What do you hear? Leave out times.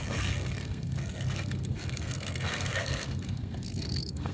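Handling noise of a spinning reel being cranked and the rod and rig being lifted in: scattered small clicks and rustles.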